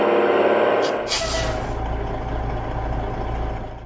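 Heavy truck engine running, then a loud hiss of air brakes about a second in as the truck stops. The engine then drops to a low idling rumble that cuts off suddenly near the end.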